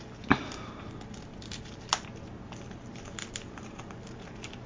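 A caique parrot's beak cracking and tearing apart a piece of soft yucca wood: a scatter of small crackles and snaps, with sharper cracks about half a second and two seconds in.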